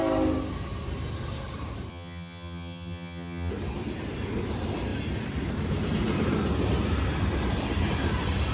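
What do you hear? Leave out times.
Florida East Coast freight train passing close by at about 47 mph.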